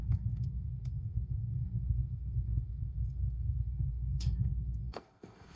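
Small wood stove burning: a steady low rumble with scattered light clicks and ticks. Near the end it cuts off sharply to a much quieter outdoor background.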